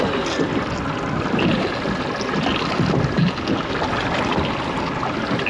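Small waves lapping and slapping irregularly against the hull of a stopped fishing boat.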